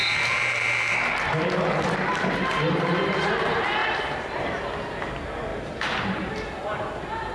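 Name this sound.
buzzer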